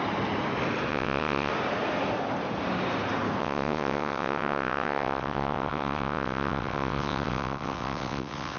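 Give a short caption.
Road traffic and cars moving through a parking lot, a steady wash of noise with a low engine hum that comes and goes.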